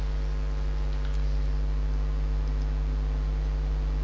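Steady electrical mains hum, a low buzz with a stack of overtones, running evenly.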